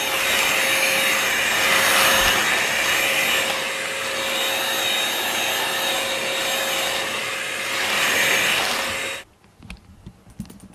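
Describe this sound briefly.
Handheld stick vacuum cleaner running over a wooden floor, a steady motor whine with a rushing of air that swells and eases as it moves.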